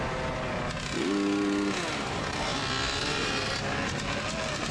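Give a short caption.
Dirt bike engines running and revving during a street ride.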